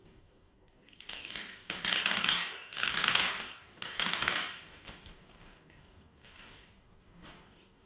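Clear plastic bag crinkling and rustling as it is pulled off a firewall unit: about four loud rustles between one and five seconds in, then softer crinkling.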